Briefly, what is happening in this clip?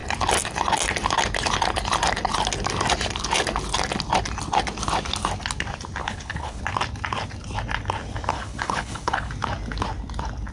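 A dog gnawing and chewing a whole raw cow tongue on concrete: wet, irregular biting and crunching sounds throughout.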